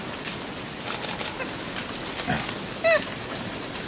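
Scattered light crackles and rustles, as of dry leaf litter being disturbed. About three seconds in comes one short, clear animal call, the loudest sound.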